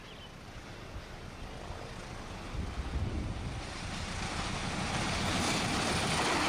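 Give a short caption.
Diesel-hauled passenger train passing close at speed.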